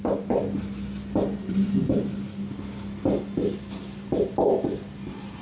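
Marker pen on a whiteboard: about a dozen short, irregular squeaks and scratches as handwriting is put down stroke by stroke.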